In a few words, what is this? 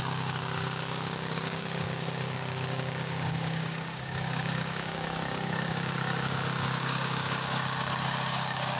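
small engine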